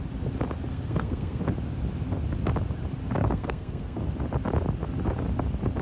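Loud wind buffeting the microphone, a constant low rumble broken by frequent short gusty crackles, over waves breaking and washing in the shallow surf.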